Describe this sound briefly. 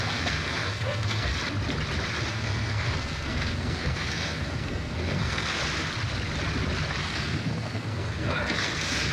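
Boat engine idling steadily under a constant wash of sea and wind noise, with water splashing against the hull as a small black marlin thrashes alongside.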